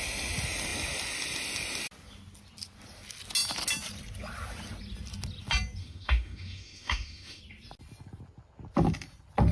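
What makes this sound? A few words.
spray paint can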